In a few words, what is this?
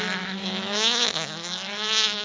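race car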